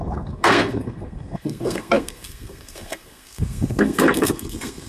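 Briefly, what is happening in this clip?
Several heavy knocks at uneven intervals, with rubbing and scraping between them.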